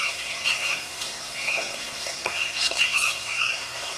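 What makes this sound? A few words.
birds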